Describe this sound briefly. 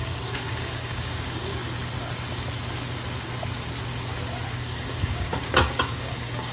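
Quail pieces sizzling in a pot of fried onion-and-spice masala for quail bhuna, stirred with a wooden spatula that knocks and scrapes against the pot a few times. A steady low hum runs underneath.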